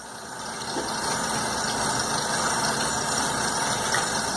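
Bathroom tap running into a sink while hands are washed under it: a steady rush of water that stops near the end.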